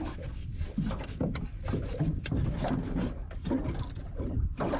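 Small aluminium boat drifting at sea: irregular knocks and water slaps against the hull over a steady low rumble, with one sharper knock about two and a half seconds in.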